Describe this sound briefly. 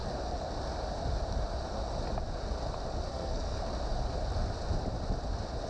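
Hailstorm: hail and heavy rain coming down hard in a dense, steady hiss.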